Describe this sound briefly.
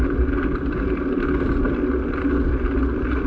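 Steady hum of a small motor vehicle moving at low speed, with low wind rumble on the microphone.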